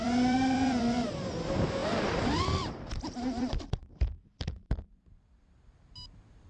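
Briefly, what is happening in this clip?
Racing quadcopter's brushless motors (EMAX RS2205 2300KV) whining on the onboard camera's mic, the pitch rising and falling with throttle.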